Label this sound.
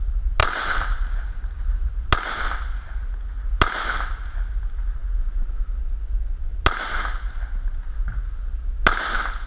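pistol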